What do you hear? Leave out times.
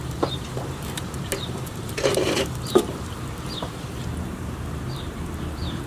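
Wood fire crackling.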